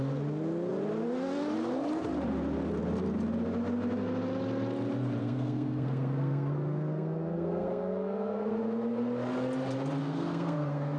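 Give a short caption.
Nissan GT-Rs accelerating hard away one after another. Each engine note climbs steeply, drops back at a quick upshift and climbs again, with the cars overlapping.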